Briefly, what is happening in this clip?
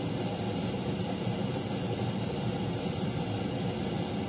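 Steady low hum of a running fan motor, unchanging throughout.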